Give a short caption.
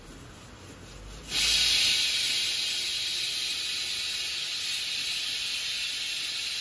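Pressure cooker whistle venting steam.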